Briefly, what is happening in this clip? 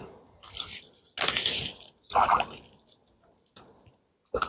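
Mussel shells crunching and clicking in irregular bursts as mussels are picked off the shore and gathered.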